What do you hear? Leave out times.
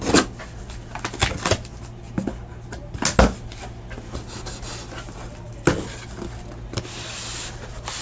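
Box cutter slicing the packing tape on a cardboard shipping case.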